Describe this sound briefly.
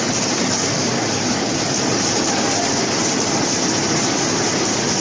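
Flow-wrap (pillow-pack) packaging line and its conveyors running: a steady mechanical noise with a strong hiss.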